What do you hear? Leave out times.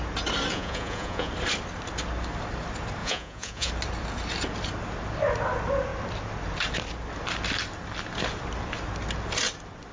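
Metal spatulas scraping and clicking against the metal cooking grate of a Weber charcoal kettle grill as two meatloaves are turned, over a steady low hum. The sound is broken by several sudden short drop-outs.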